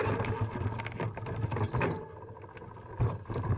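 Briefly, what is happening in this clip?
Wind rumble and rattling on a mountain bike's action camera jolting along a rocky dirt trail.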